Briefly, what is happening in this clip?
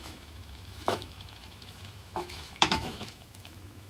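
Vegetables frying faintly in a small iron pot over charcoal, with a steady low sizzle and the odd light tap of chopsticks.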